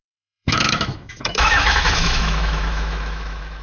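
An engine starting: a short crackling burst of cranking, then it catches about one and a half seconds in with a rev. It settles into a deep rumble that fades away near the end.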